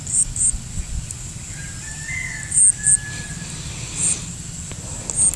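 Cardboard shipping box being opened by hand: light scattered knocks and rustles as the taped flaps are pulled apart and the bubble wrap inside is touched. Short high chirps, several in pairs, sound in the background.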